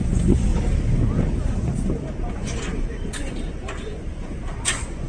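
Outdoor street ambience: a steady low rumble of wind on the microphone with a few faint clicks scattered through it, after a brief dropout near the start.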